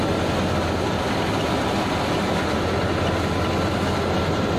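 Tractor-driven mung bean thresher running steadily under load as mung plants are forked into it: a continuous mechanical drone of the threshing drum and fan, with the tractor engine beneath, not changing in level.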